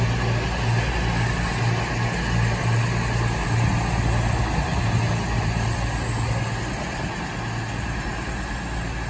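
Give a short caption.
Underfloor diesel engines of a CrossCountry Voyager multiple unit running as the train moves along the platform: a steady low drone that slowly fades.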